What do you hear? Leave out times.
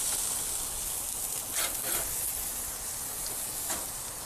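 King mackerel steaks sizzling on a gas grill set to high heat, with a metal spatula now and then clicking and scraping on the grates as the steaks are turned.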